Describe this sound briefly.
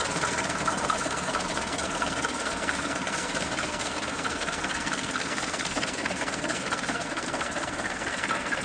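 CC 201 diesel-electric locomotive engine running steadily under load as it shunts a rake of coal hoppers.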